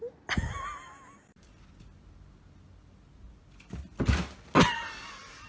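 Dull thumps of a kitten leaping against a cardboard box: one about half a second in, followed by a brief wavering squeak, then two more around four and five seconds in.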